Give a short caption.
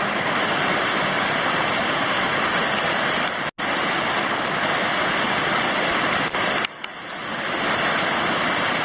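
Mountain stream rushing over rocks: a steady, dense roar of running water.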